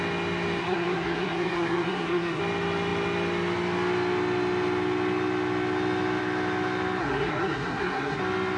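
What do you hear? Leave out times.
Speedboat engine running steadily at cruising speed, heard from on board.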